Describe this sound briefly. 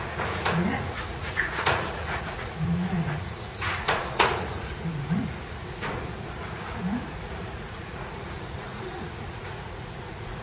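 Insects droning steadily at a high pitch, with a few soft clicks and knocks scattered over it.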